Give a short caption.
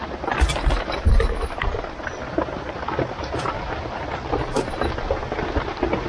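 Steady drizzling rain, with scattered sharp drips landing close by and a few low thumps.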